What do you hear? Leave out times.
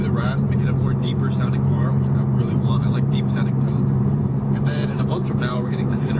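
BMW E46 M3's inline-six engine droning steadily while cruising, heard from inside the cabin through its new Top Speed muffler.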